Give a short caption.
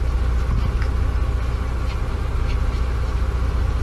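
Steady low drone of a boat's machinery running.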